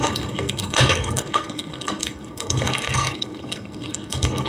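Cauliflower florets being washed by hand in turmeric water in a steel bowl: irregular small splashes and clicks as the florets are swished and knocked together, with a short sloshing about three seconds in.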